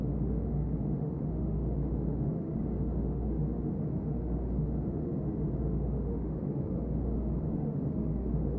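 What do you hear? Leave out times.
Steady cabin noise of an airliner in flight.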